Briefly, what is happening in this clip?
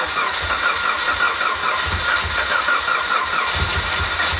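The starter cranks the freshly rebuilt Mitsubishi Lancer Evolution VIII's turbocharged 4G63 four-cylinder engine in a fast, even rhythm.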